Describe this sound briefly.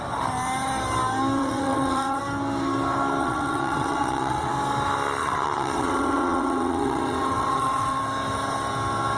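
Nitro engine and rotors of a Raptor G4 radio-controlled helicopter whining loudly during aerobatic flight, the pitch stepping up and down as it manoeuvres.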